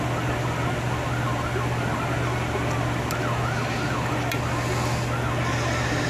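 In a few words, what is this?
lock pick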